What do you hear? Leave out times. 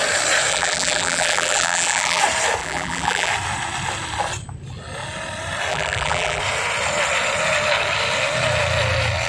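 Electric drive motor and gears of an MN99S 1:12 scale RC off-road truck whining as it drives, the pitch rising and falling with the throttle and cutting out briefly a few times as it stops and pulls away again.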